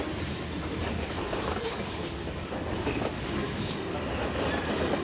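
Covered hopper cars of a grain train rolling past close by: a steady rumble of steel wheels on rail, with irregular clacks as the wheels cross rail joints and a few short, faint high wheel squeals.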